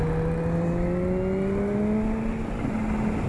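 Kawasaki Z H2's supercharged inline-four engine running under load as the motorcycle accelerates, its pitch rising slowly.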